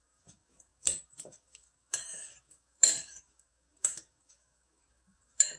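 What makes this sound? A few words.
spoon and bowl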